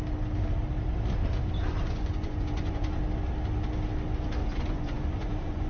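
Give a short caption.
Volvo B7TL double-decker bus's diesel engine and road rumble heard from the driver's cab while driving.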